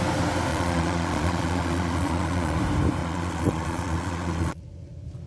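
Kubota DC-105X rice combine harvester running at work, its diesel engine and threshing machinery making a loud, steady drone. The sound drops away abruptly near the end, leaving much quieter outdoor noise.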